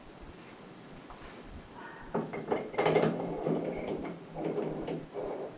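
Metal clinking and rattling as a part is handled and fitted into the three-jaw chuck of an Optimum D180x300 mini metal lathe, starting a little over two seconds in with a cluster of sharp clicks.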